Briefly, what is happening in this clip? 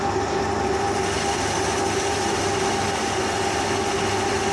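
Turret lathe running steadily under a flow of cutting oil while its tool faces off the rear face of a cast model-engine crankcase.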